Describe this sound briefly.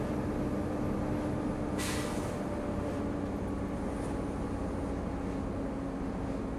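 Volvo B7TL bus's cooling fan roaring loudly with the engine as the bus pulls away hard through its ZF Ecomat five-speed automatic gearbox; the fan's whine climbs and dips briefly at each gear change, in sync with the gears.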